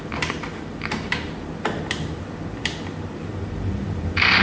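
Scattered light clicks and ticks, about six spread over the first three seconds, over a faint steady low hum; a short burst of hiss comes near the end.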